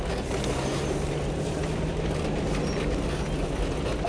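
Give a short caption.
Four-wheel-drive vehicle crawling along a rough dirt trail, heard from inside the cab: engine running steadily at low revs with its pitch shifting slightly, and scattered clicks and knocks as the vehicle jolts over the ruts.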